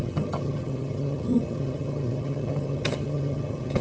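A few light thumps and sharp clicks of hands handling small objects, over a steady low hum.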